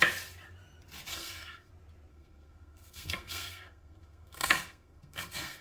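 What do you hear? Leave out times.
Kitchen knife cutting a leek on a cutting board: a long series of single sharp knocks of the blade on the board.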